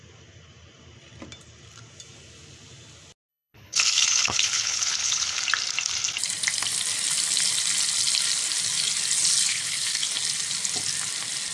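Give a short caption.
Sliced onions sizzling in hot oil in a steel pot, stirred with a wooden spoon.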